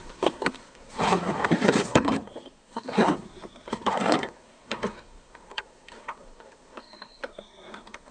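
Gear being handled and shifted around a truck: rustling and scraping with irregular knocks and clicks, loudest in the first half. A few short high chirps come through now and then.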